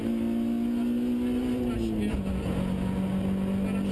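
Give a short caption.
Rally car engine heard from inside the cabin, driven hard along the stage: the revs climb, drop sharply at each gear change and climb again.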